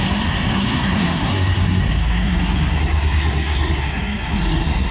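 Engine running steadily with a low hum, its pitch shifting about two seconds in.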